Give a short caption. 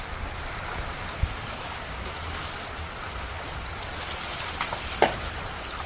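Rural outdoor ambience among tall areca palms: a steady hiss of wind through the leaves.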